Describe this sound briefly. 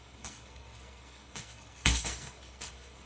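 Boxing gloves striking a hanging heavy punching bag.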